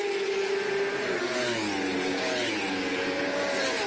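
Superbike racing motorcycles' engines running on the circuit during qualifying, their notes falling in pitch several times.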